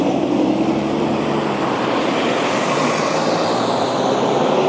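Street traffic: motor vehicle engines running in slow-moving traffic, a steady engine drone with a faint pitch shift in the first couple of seconds.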